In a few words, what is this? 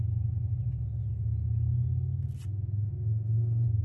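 rumble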